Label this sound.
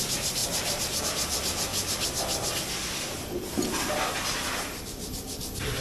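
brake pad cleaning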